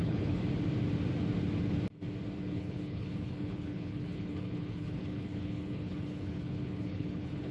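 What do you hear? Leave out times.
SANY SY215C excavator's diesel engine running at high speed, about 2,100 to 2,200 rpm, during an engine calibration, with a steady hum over the engine note.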